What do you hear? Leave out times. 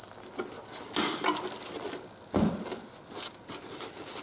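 Decayed original vinyl seat cover of a Yamaha YL1 being peeled by hand off its rusty steel seat pan: irregular crackling and tearing, with four sharper clicks spread through.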